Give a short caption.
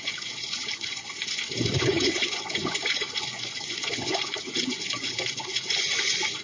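Scuba diver breathing underwater through a regulator.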